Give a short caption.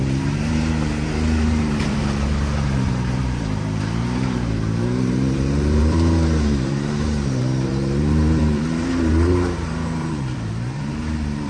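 Can-Am side-by-side engines revving up and easing off again and again as the machines crawl through a creek and climb rock ledges.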